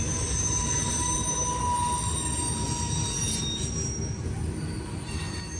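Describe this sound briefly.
Freight train cars rolling past with high-pitched wheel flange squeal over a low rumble of the wheels.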